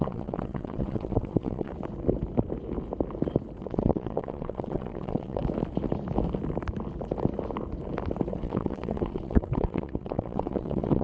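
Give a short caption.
Dishwasher spray jets pounding the dishes and the camera from inside the machine during a wash cycle. It is a steady, heavy, low splashing, thick with sharp spatters.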